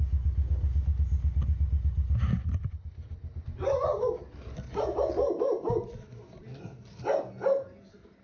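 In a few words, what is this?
scooter engine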